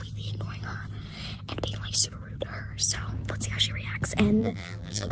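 A child whispering close to the microphone, breathy and hissy with almost no voice.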